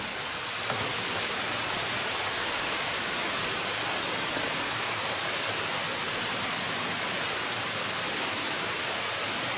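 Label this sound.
noise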